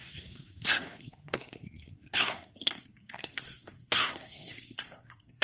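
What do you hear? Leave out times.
Metal spatula stirring pieces of meat in a wet stew in an aluminium wok.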